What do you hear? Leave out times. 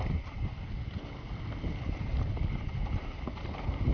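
Mountain bike descending a dirt trail strewn with dry leaves: wind rushing over the microphone and tyres rolling over the ground, with frequent knocks and rattles as the bike goes over bumps.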